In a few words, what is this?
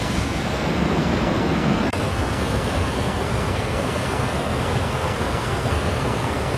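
river cascade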